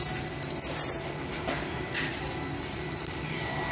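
Small plastic lattice cat ball rolling over a concrete floor: faint light clicks and taps, a few about a second in and one sharper click a little after three seconds.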